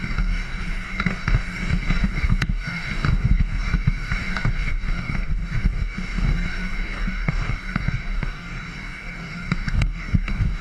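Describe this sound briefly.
Mountain bike rolling fast down a gravel trail: tyres crunching over the gravel, with a constant clatter of rattles and knocks from the bike and camera over the bumps.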